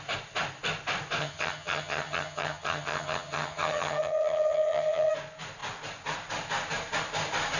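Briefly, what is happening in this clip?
A steady rumble of a train running, heard from aboard a coach.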